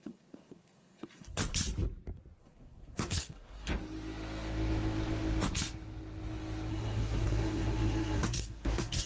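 Pneumatic coil nailer firing nails through a PVC trim strip into siding: sharp shots about one and a half, three and five and a half seconds in, then three in quick succession near the end. A motor starts about one and a half seconds in and runs with a steady low hum behind the shots.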